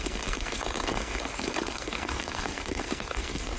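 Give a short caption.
Rain falling on tent fabric: irregular drops tapping over a steady hiss.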